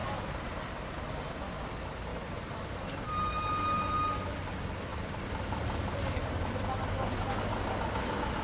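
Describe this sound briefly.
Cars and trucks moving slowly in a queue, a steady engine rumble.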